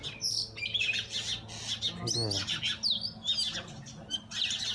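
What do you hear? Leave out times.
Oriental magpie-robin calling.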